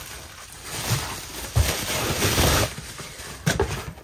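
A cardboard box and its packaging being handled and slid across a tabletop: rustling that swells and fades, then a couple of light knocks near the end.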